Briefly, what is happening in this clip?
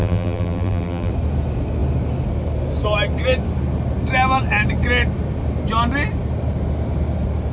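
Steady low engine drone and tyre noise inside the cab of a tractor-trailer cruising at highway speed.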